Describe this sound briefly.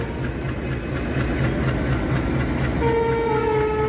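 Indian Railways Alco-type diesel locomotive horn sounding about six blasts.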